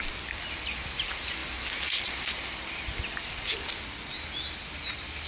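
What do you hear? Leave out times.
Puppies playing on grass and gravel, faint.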